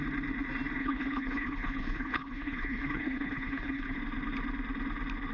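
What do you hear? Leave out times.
Kawasaki KLR650's single-cylinder engine running steadily under the rider while riding a dirt trail.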